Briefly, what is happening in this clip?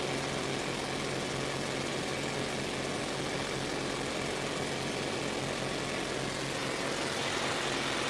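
Cockpit sound of a North American T-28A in flight: its radial engine and propeller drone steadily under a broad rush of air.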